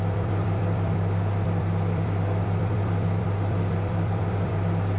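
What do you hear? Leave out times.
Microwave oven running with a steady low hum.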